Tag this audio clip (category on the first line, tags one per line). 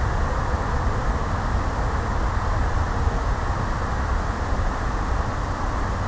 Soundscapes > Nature
alice-holt-forest
natural-soundscape
phenological-recording